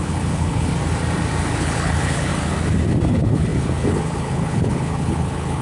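Vehicle engine running steadily with road noise, heard from a vehicle moving along a street, with a brief louder rough stretch about halfway through.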